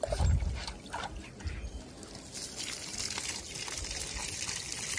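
A few light knocks as a plastic mug is dipped into a metal bucket. Then, from about two and a half seconds in, a steady pour as water is tipped from the mug onto the soil around a freshly planted sapling.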